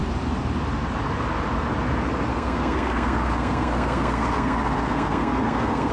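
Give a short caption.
Road traffic: a steady hum of cars passing, swelling and easing slowly as vehicles go by.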